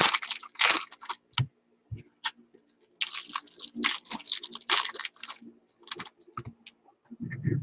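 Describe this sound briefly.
Foil trading-card pack wrappers crinkling and tearing in three bursts, with scattered clicks between them, as card packs are opened.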